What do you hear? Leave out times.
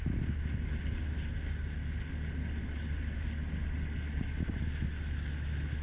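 Wind rumbling on the microphone of a camera riding on a kayak on open water, with water lapping and splashing against the boat.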